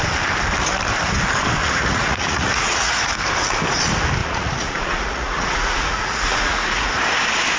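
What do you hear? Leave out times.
Wind rumbling on a helmet-mounted camera's microphone as the wearer skates, over the scraping hiss of hockey skate blades on ice.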